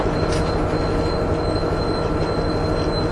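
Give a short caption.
Heard from inside a city bus.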